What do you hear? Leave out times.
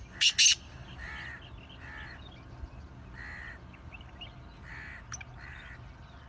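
Male black francolin calling.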